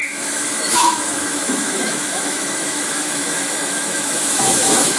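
LMS Ivatt class 2MT tank engine no. 41312 hissing steam steadily over a low hum, with a single sharp knock about a second in and the hiss growing louder near the end.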